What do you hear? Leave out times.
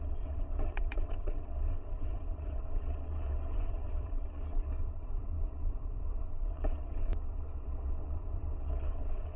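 Wind buffeting the microphone of a camera riding on a moving bicycle, a loud steady rumble mixed with tyre noise on pavement, with a few brief clicks.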